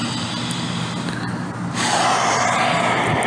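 A person taking one deep, audible breath lasting about a second and a half, starting a little past halfway and ending just before the close; before it, only faint hiss.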